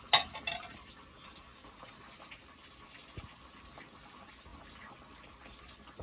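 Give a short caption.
Metal ladle stirring in an aluminium cooking pot of boiling food.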